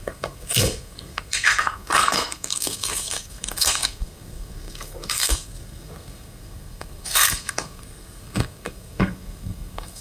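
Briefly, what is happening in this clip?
Small plastic slime pots being opened and handled: sharp clicks from the lids and short crackling, tearing noises as slime is pulled out.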